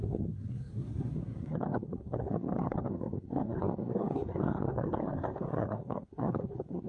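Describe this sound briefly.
Strong gusting wind buffeting the camera microphone, rising and falling.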